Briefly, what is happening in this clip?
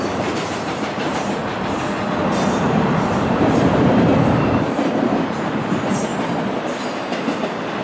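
CN intermodal double-stack train's container-laden well cars rolling past close by.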